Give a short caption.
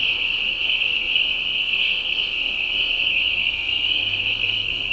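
Dense chorus of spring peepers calling from a wetland: many high, short rising peeps overlapping without a break.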